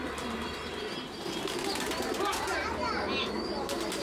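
Pigeons at a loft, with a quick flurry of wing claps from a little under two seconds in to just under three seconds in. Bird calls and chirps can be heard around it.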